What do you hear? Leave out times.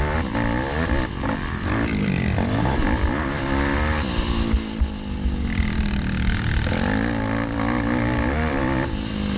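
Small 50cc youth race ATV engine, heard close from an onboard camera, revving up and falling off over and over as the throttle is worked through the track's turns and rises. Frequent knocks and rattles from the quad bouncing over rough dirt run through it.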